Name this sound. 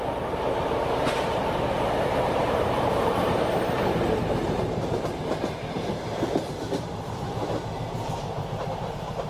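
diesel train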